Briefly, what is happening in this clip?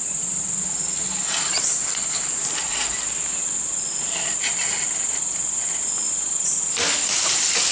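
Steady high trill of crickets and other insects.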